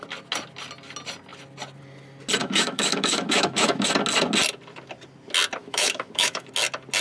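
Ratcheting wrench clicking as the strut top-mount bolts are run down into the strut tower: scattered clicks at first, a quick dense run of clicking in the middle, then slower, separate clicks of short strokes.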